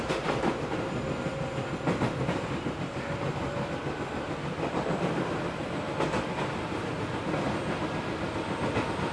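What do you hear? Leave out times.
Running sound of a Tobu 800 series electric motor car (MoHa 804-2) between stations: a steady rumble with rail-joint clickety-clack and a thin motor whine.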